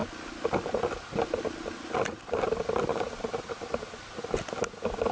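Underwater sound through a submerged camera: irregular crackling and water movement with many small clicks, two sharper clicks standing out about two and four and a half seconds in.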